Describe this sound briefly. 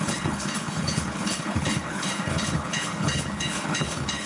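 A troupe of large barrel drums beaten with sticks, playing a fast, steady beat, with short high ringing notes over the drumming.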